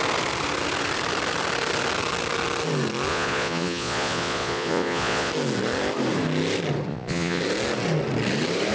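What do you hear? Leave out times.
Truck engine revving hard during a burnout, its pitch rising and falling over and over, with the loud hiss of rear tyres spinning on the pavement.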